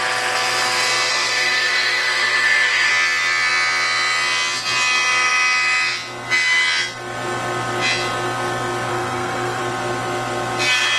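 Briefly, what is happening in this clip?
Jointer running with a steady motor whine while a pine board is pushed across the cutterhead, its face being planed flat for glue-up, with a rising and falling cutting hiss over the whine. The sound drops briefly a few times.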